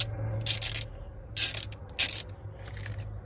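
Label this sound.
ratchet wrench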